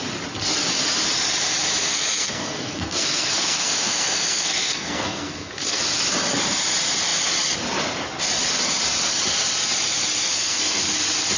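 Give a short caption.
Carpet extraction wand running on carpet: a steady rushing hiss of spray and suction.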